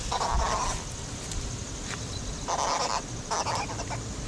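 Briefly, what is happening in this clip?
A freshly landed yellow catfish croaking out of the water in about seven short, rasping bursts at uneven intervals. Wind rumbles on the microphone underneath.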